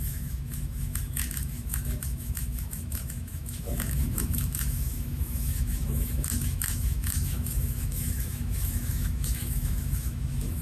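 Long acrylic fingernails scratching through short hair on a scalp, in quick, uneven scratching strokes over a low steady rumble.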